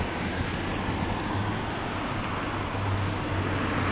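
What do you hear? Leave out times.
City street traffic: cars driving past.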